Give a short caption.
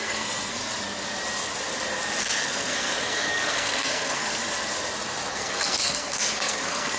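Vacuum cleaner running steadily over carpet, a constant motor whine under the airflow noise.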